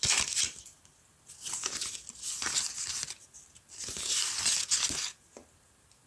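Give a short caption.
Foil trading-card packets and cards being handled.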